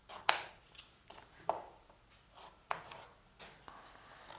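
Kitchen knife cutting raw peeled turnip into cubes on a wooden chopping board: a handful of sharp, irregularly spaced knocks as the blade goes through the turnip and strikes the board.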